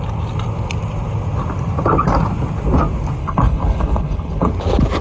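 A van's front door is unlatched and opened, with one loud clack about halfway through, then a few lighter knocks and rattles as someone gets into the cab.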